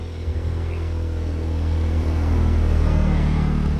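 A motor vehicle's engine running steadily, growing louder until about three seconds in and then easing off, as if passing by.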